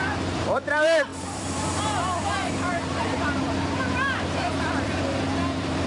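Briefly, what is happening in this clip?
Fairground thrill ride running: a steady low machine hum under many riders screaming and shouting, the cries rising and falling throughout.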